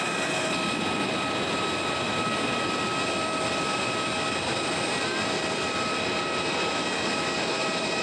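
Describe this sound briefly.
Airbus A321-211's CFM56 turbofan engines on the landing rollout: steady jet noise with several constant high whining tones above it.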